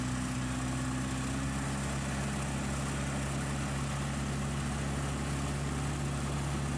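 Single-cylinder diesel engine of a homemade tracked mud carrier running steadily under load as the machine crawls through deep paddy-field mud.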